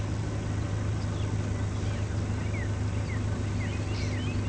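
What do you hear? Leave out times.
Steady low hum of an idling vehicle engine.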